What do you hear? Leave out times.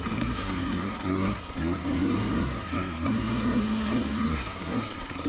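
Enduro motorcycle engine under way, revving up and falling back again and again as the throttle opens and closes.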